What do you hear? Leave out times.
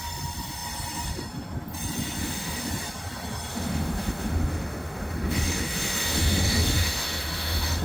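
Freight train crossing an old wooden trestle overhead: a diesel locomotive's low rumble.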